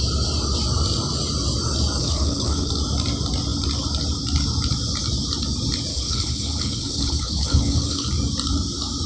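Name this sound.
spray can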